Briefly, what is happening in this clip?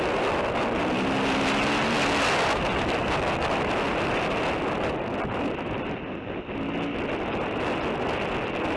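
KTM 350 EXC-F's single-cylinder four-stroke engine running under throttle on the move, heavily buffeted by wind on the microphone.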